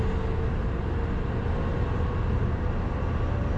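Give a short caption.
Keihan electric train heard from the driver's cab, running along the track with a steady low rumble.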